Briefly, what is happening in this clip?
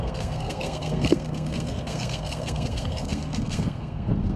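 Wind buffeting the microphone in a low steady rumble.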